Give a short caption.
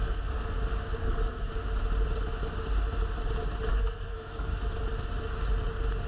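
A vehicle's engine running steadily, with a constant low rumble and a steady hum, as on the move during a ride.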